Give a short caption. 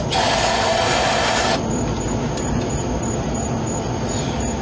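A brief puff.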